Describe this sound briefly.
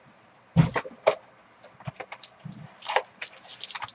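Hands handling boxes and trading cards on a tabletop: an irregular run of short taps, clicks and rustles.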